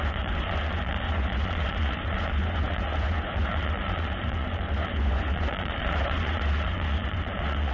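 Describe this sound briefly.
Steady road and engine drone of a car travelling at speed, heard from inside the cabin, with a heavy low rumble under the tyre noise.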